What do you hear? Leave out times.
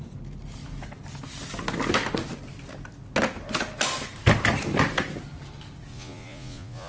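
Clicks and knocks of the vacuum's parts being handled, in bursts, over a low hum.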